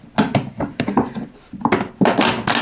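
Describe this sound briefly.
An ordinary table knife sawing and stabbing through the thin wall of a 5-litre plastic bottle. The plastic crackles and clicks in quick, irregular strokes, with a few short pauses.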